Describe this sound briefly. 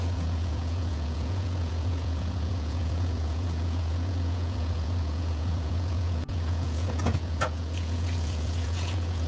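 Water sloshing and splashing as small prawns are rubbed clean by hand in bowls of water in a steel sink, over a steady low hum.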